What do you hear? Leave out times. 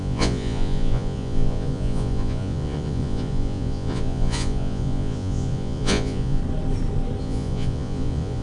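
A few sharp clicks and taps from handling the fan's wires and plastic twist-on wire nuts, over a steady low hum.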